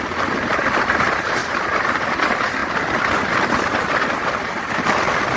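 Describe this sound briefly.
A moving express train's LHB coaches running at speed, heard from an open door: a steady rush of wind and wheel-on-rail noise.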